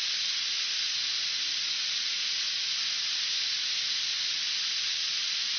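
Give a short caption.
Massed chattering of a huge brambling flock at its winter roost, blending into a dense, steady hiss.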